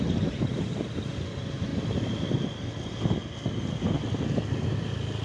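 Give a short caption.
Engine and road noise of a moving vehicle, with wind buffeting the microphone.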